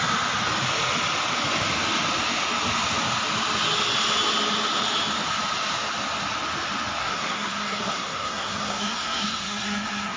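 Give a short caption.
Heavy downpour: a dense, steady rush of rain.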